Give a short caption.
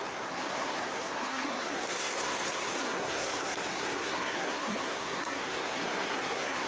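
Steady rushing of a flowing river, with a few light ticks.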